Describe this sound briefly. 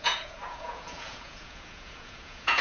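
Kitchen dishes and metal utensils clinking.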